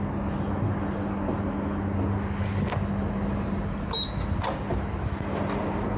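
Lift call button pressed on a Stannah passenger lift landing panel: a click at the start, then a steady low hum with a few faint clicks and a short high beep about three and a half seconds in.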